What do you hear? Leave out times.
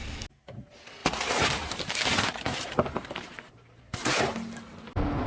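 Car tyre crushing fruit, a watermelon among it.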